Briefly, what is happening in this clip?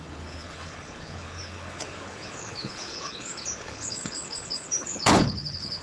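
Birds chirping in short repeated phrases over a low steady hum.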